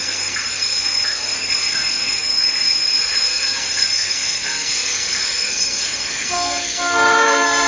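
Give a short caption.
Diesel-hauled freight train passing close by: locomotives running and a string of covered hopper cars rolling over the rails, with a high steady wheel squeal.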